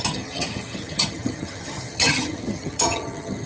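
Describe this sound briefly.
Metal slotted spoon and wire-mesh skimmer clinking and scraping against an aluminium kadhai as fried besan sev are lifted out of hot oil, about a dozen irregular clinks, some with a short ring.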